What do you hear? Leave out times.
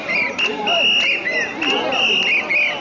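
A crowd of mikoshi bearers chanting and shouting together as they carry a heavy portable shrine, with a shrill whistle sounding over them in rapid repeated blasts.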